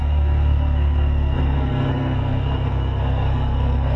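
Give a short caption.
Motorcycle engine and wind noise at riding speed.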